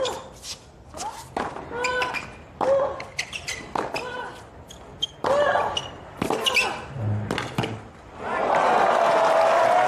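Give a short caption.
Tennis rally.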